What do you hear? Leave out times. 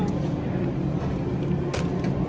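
Supermarket ambience: a steady low machine hum.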